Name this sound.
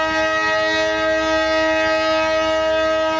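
locomotive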